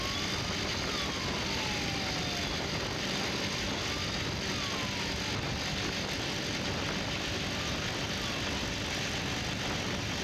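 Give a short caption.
Steady rush of wind and motorcycle engine noise while riding along a road.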